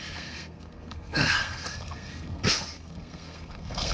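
Hooked bass thrashing at the water's surface beside the boat, throwing a few short splashes, the last near the end, over a steady low hum.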